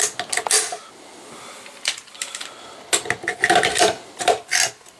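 Sharp metallic clicks and clunks of a Bushmaster M4A3 AR-15 being put back together: the bolt carrier group pushed into the upper receiver and the rifle's parts snapped into place. A few clicks at the start, then a quiet stretch, then a quicker run of louder knocks in the second half.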